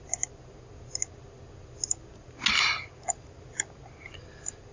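Computer mouse clicking, about eight clicks with several heard as quick press-and-release pairs, from lines being selected and trimmed in a CAD program. About two and a half seconds in there is one louder, longer knock.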